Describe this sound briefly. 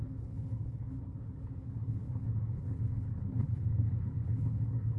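Double-stack container freight train rolling past, a steady low rumble.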